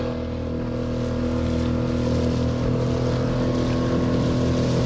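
A Solo Skiff's small outboard motor running steadily at trolling speed, with water rushing past the hull.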